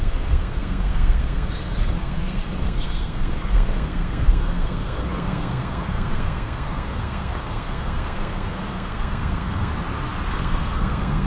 vianden, camping place, morning atmo
In the early morning at the camping place. Silent voices from behind the thin tent walls, a little wind, birds and the deep resonant bass of some traffic.
Vianden, Campingplatz, Morgenstimmung
Am frühen Morgen auf dem Campingplatz. Leise Stimmen hinter den Zeltwänden, ein kleiner Wind, Vögel und der tiefe Bass von etwas Verkehr.
Vianden, terrain de camping, ambiance matinale
Tôt le matin sur le terrain de camping. Des voix discrètes derrière la fine toile des tentes, un petit vent, des oiseaux et le bruit sourd du trafic routier.
Project - Klangraum Our - topographic field recordings, sound objects and social ambiences